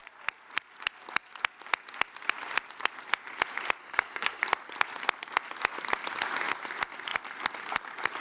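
Applause: a crowd clapping, with sharp close claps at about four a second from hands right at the lectern microphones. The crowd's clapping grows louder in the second half.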